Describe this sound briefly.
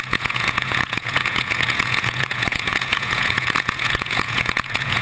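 Car driving on a rain-flooded road in heavy tropical-storm rain, heard from a camera mounted outside on the hood. A steady low hum of engine and tyres runs under a dense rushing hiss of spray and rain, with a constant rapid patter of raindrops striking the camera.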